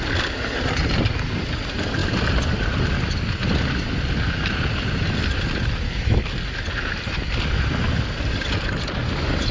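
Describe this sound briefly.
Wind buffeting a GoPro's microphone as a downhill mountain bike rolls fast over a dirt trail, with steady tyre noise and a few short knocks and rattles from the bike over bumps.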